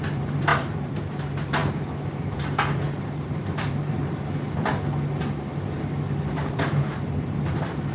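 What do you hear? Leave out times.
Indesit IDC8T3 condenser tumble dryer running mid-cycle: a steady motor hum with irregular knocks and clicks as the load tumbles in the turning drum.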